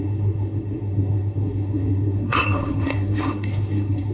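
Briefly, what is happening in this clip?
Kitchen handling sounds over a steady low hum.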